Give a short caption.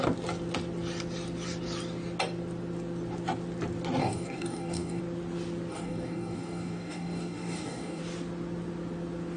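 Steady low electrical hum of a kitchen appliance. There are a few light knocks.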